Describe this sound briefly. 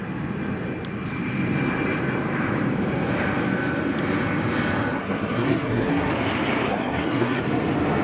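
Boeing 737-400's twin CFM56 turbofans on landing approach.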